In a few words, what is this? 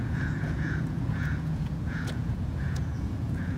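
bird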